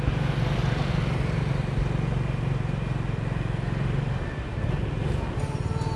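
Motorbike engine running steadily at riding speed in city traffic, with a continuous road noise.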